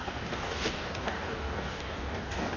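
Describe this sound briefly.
Kneeling pilgrims shuffling up the wood-covered steps of the Scala Santa, with scattered light knocks of knees and shoes on the wooden treads over a steady low rumble.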